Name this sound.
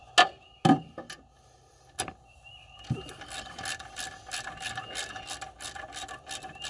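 ratchet wrench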